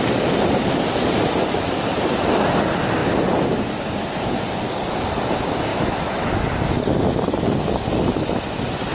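Rough sea surf breaking on a sandy beach: a continuous loud wash of waves that swells and eases every few seconds.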